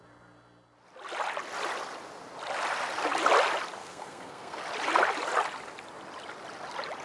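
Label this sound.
ocean waves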